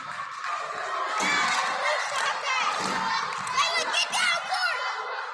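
A group of young girls shouting and cheering together in a gymnasium, many high voices overlapping without a break.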